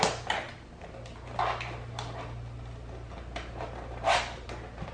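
Plastic robot-mop charging base being handled and set down on a wooden floor: a few short knocks and brief scraping rustles, over a steady low hum.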